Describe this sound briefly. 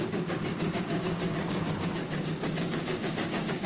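DR class 86 steam tank locomotive 86 1333 working hard at the head of a passenger train, a fast, steady beat of exhaust chuffs over a steady low drone, growing closer as it approaches.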